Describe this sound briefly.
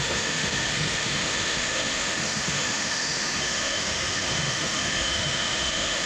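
Drill turning a spot weld cutter through a rusty spot weld in the Jeep's sheet-steel rocker panel at low speed: a steady, unbroken motor whine with a grinding cut.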